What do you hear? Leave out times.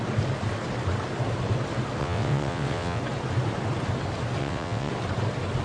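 Shallow mountain stream rushing and splashing over rocks: a steady, unbroken rush of water with a low rumble underneath.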